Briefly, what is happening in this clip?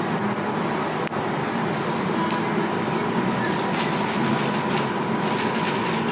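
Steady room hum, like an air conditioner or fan, with scattered light clicks and rustles.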